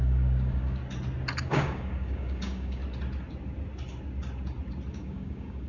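Handling noise from a phone held by hand over a desk: scattered light clicks and taps, with one louder knock about one and a half seconds in, over a low steady hum.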